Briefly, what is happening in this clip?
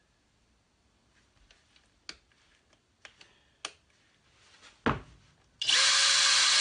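Cordless drill clamped in a vise.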